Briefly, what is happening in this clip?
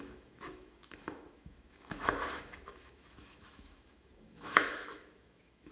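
Kitchen knife slicing raw peeled potatoes on a bamboo cutting board.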